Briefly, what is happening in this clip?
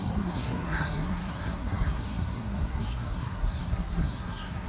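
Birds calling.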